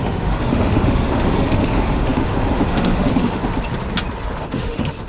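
Golf cart being driven: its motor running steadily along with the rumble of the ride, with a few sharp clicks and knocks.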